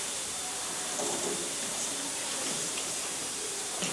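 Near-quiet room tone with a few faint, indistinct voices.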